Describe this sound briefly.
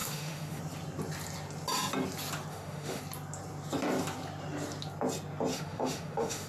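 Wooden spatula knocking and scraping against a black nonstick kadhai as a thinned chicken curry gravy is stirred.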